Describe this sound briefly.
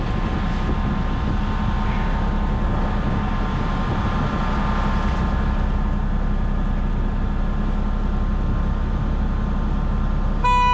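Fishing boat's engine running steadily with wind and water noise.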